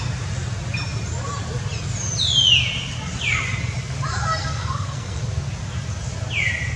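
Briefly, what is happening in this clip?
Four short, faint whistled calls, each sliding down in pitch, from a bird.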